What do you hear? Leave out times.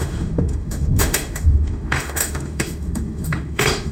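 Kitchen knife slicing frozen salo (cured pork fat), the blade knocking down onto the cutting surface with each cut in an irregular run of sharp clicks and taps.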